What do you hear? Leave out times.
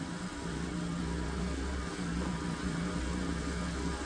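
Gas pressure washer running steadily, its small engine humming low.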